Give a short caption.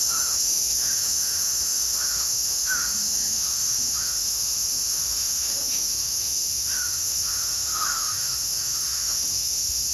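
Summer cicadas keep up a steady high hiss, while crows caw repeatedly in short clustered series over it.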